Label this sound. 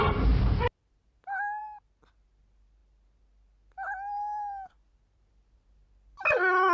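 cat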